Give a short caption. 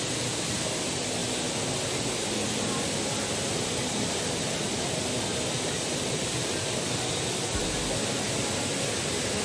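Steady rushing of a stream and waterfall, an even hiss of running water.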